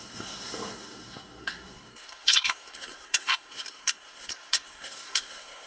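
Table knife scraping and tapping as chocolate spread is scooped and spread onto a halved loaf of bread: a series of short, irregular scrapes and clicks, the loudest a couple of seconds in.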